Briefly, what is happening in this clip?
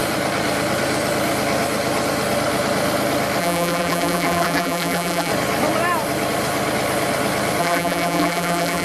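An engine idles steadily under the steady rush of a gas torch heating a steel loader-arm pivot.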